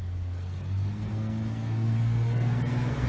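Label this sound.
engine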